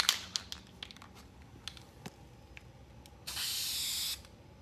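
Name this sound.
spray can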